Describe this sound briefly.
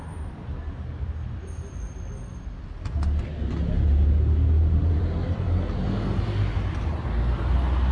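City street traffic: several cars driving past, their engine and tyre noise swelling and fading as each one goes by.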